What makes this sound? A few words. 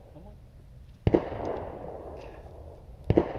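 gunshot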